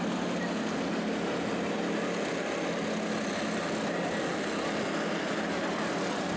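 Steady drone of engines running on a motorcycle race grid, holding one pitch with no revving, with voices mixed in.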